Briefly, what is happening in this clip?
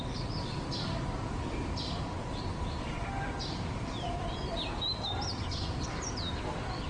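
Bulbuls calling.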